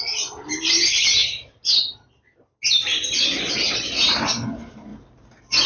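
A flock of lovebirds calling in loud bursts of shrill chattering, with a brief lull about two seconds in.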